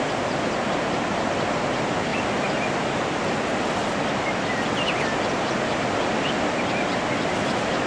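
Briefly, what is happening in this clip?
Steady rush of falling and flowing water from Victoria Falls and the Zambezi River in its gorge, an even, unbroken noise.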